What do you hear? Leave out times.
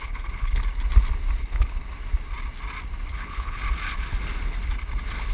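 Wind rumbling on an action camera's microphone while riding a bicycle along a gravel road, with steady tyre noise on the loose surface and scattered short knocks and rattles from the bike over bumps.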